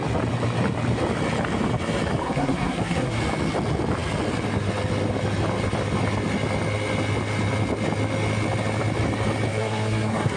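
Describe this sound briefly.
Bajaj Pulsar LS135's single-cylinder four-stroke engine running at highway speed, with steady wind rush over the microphone.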